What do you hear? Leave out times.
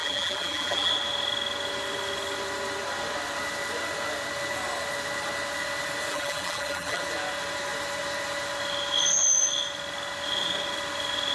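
Manual metal lathe turning the outside diameter of a workpiece under a deep cut.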